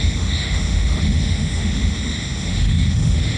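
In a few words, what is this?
thunder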